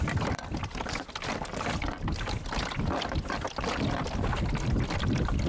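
Wind buffeting the microphone and choppy water lapping against a small wooden boat as it rocks, with scattered light knocks.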